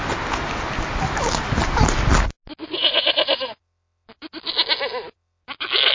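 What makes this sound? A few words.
goat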